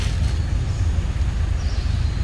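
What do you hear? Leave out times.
A steady low rumble.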